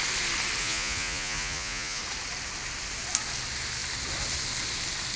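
Steady hiss of light rain falling on a wet street, with a faint low hum in the second half and a single sharp tick about three seconds in.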